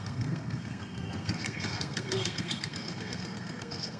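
Street hubbub of waiting traffic: a murmur of many voices over idling motorcycle and auto-rickshaw engines, with scattered small clicks and rattles.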